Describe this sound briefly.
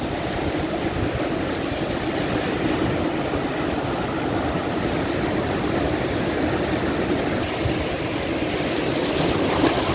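Sea waves breaking and washing in over a rocky shore: a steady rushing of surf, with strong wind buffeting the microphone as a low rumble underneath.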